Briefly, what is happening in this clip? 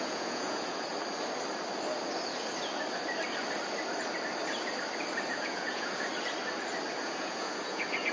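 Outdoor ambience: a steady, high-pitched drone of insects in several layered tones over a constant low background hum, with scattered short high chirps and ticks.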